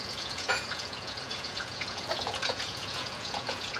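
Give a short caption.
Sauce sizzling and bubbling in a hot wok around fried eggplant and bitter gourd slices, thickening after a flour-and-water slurry was stirred in. A few light clicks of a utensil against the wok.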